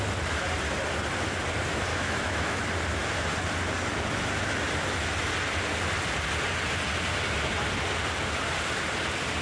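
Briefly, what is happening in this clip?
Torrential rain pouring down steadily in a storm, an even hiss with a steady low rumble underneath.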